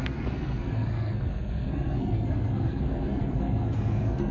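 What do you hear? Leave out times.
Steady low rumble of a car's engine and tyres while driving, heard from inside the cabin.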